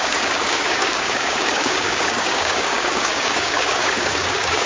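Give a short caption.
Shallow rocky stream babbling and splashing over small stones and ledges, a steady rush of running water.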